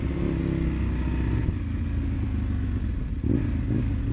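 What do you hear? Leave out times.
Aprilia Tuono 1000 R's V-twin engine under way, revving up and dropping back again and again as the rider accelerates and shifts gears.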